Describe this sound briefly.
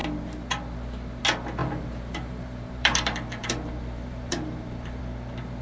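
Light fingertip taps on the top head of a Mapex Armory Exterminator 14x6.5 birch/walnut snare drum, each a short tap with a brief pitched ring, coming irregularly about a dozen times. The head is being checked lug by lug while it is tuned.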